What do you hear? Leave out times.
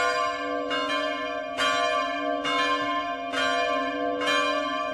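Church tower bells ringing.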